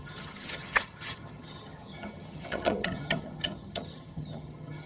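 Wrench working a nut on the steering tie rod at the front wheel: sharp metallic clicks and clinks, one about a second in and a quick cluster about three to four seconds in.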